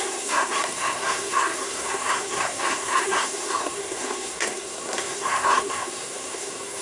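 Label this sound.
frying masala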